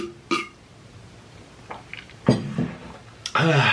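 A man gulps from a glass of water twice, then burps twice. The second burp is long and drops in pitch.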